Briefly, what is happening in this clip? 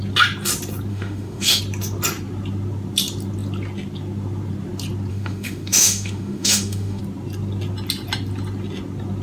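Close-up eating sounds: wet chewing and lip smacks as steamed fish is picked apart by hand and eaten, heard as scattered sharp clicks. A steady low hum runs underneath.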